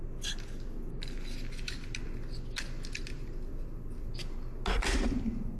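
Light plastic clicks as a wireless-earbud charging case is handled, then a louder knock with a short scrape about four and a half seconds in as the case is set down on the desk.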